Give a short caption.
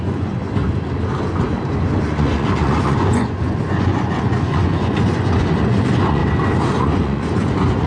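Freight cars rolling past at close range: a steady rumble of steel wheels on rail with clickety-clack over the rail joints, and a few brief, thin wheel squeals now and then.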